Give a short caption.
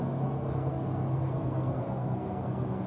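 Scania L94UB bus's rear-mounted 9-litre five-cylinder diesel heard from inside the passenger cabin while under way: a steady low engine note, with thin whines that rise in pitch as the bus gathers speed.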